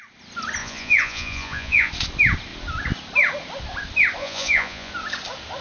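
An animal's repeated high calls, each one falling sharply in pitch, about one every three-quarters of a second, with shorter lower notes in between.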